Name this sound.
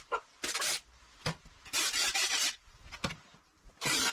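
shovel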